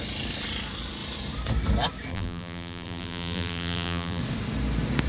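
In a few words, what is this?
car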